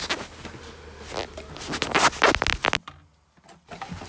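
A quick run of sharp clicks and knocks about two seconds in, over faint scattered handling noise, then it cuts to dead silence for about a second near the end.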